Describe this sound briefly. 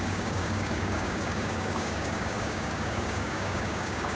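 Lauki kofta curry gravy boiling in a steel kadhai: a steady bubbling, popping simmer.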